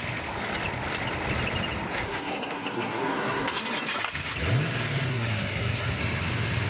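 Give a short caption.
Carbureted 383 stroker small-block Chevy V8 with headers and a stainless exhaust, just fired up and running at a lumpy, uneven idle.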